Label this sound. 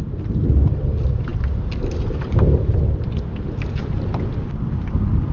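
wind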